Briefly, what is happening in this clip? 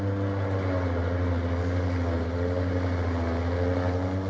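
Valmet tractor engine driving a forage chopper as corn stalks are fed in: a steady, loud engine drone with the chopper's blowing and shredding.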